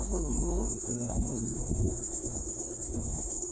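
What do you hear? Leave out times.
A steady high-pitched buzzing chirr, with scattered clicks and knocks as a circuit board and soldering iron are handled on a workbench.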